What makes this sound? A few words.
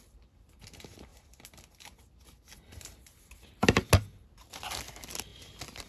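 plastic bag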